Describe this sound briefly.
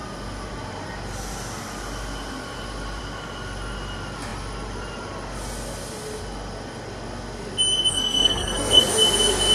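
Rome Metro train heard from inside the car while running: a steady low rumble with a faint motor whine that shifts in pitch.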